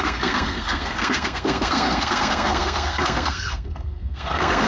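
Radio-controlled cars' motors running as the cars ram each other, with sharp knocks of the cars hitting each other and the wooden boards of the pen. The noise briefly eases a little before four seconds in.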